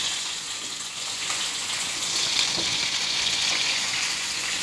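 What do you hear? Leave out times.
Chicken 65 pieces deep-frying in hot oil, sizzling steadily, with a few sharp knocks of the spatula against the pan as the fried pieces are lifted out.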